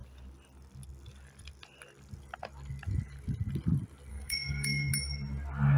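A bicycle bell rung three times in quick succession, about four and a half seconds in, over a low steady hum that grows louder near the end.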